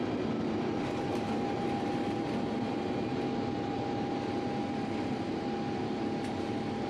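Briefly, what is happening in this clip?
Cabin noise of an Airbus A350-900 at full takeoff power, its Rolls-Royce Trent XWB engines and the rushing air heard inside the cabin as a steady noise with a steady whine.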